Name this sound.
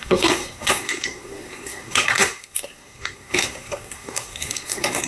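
plastic wrap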